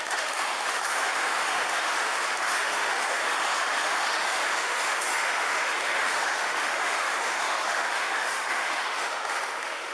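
A congregation applauding: dense clapping that starts abruptly and dies away near the end.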